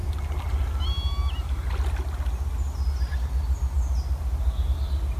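Low, fluttering rumble of wind on the microphone, with a few faint bird calls: a short whistled call about half a second in and high, descending chirps a few seconds later.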